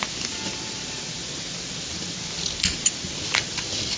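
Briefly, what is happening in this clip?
Small embroidery scissors snipping hand-stitched basting threads through cloth: a few sharp snips.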